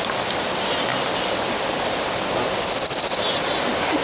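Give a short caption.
Melting lake ice, faint and quiet.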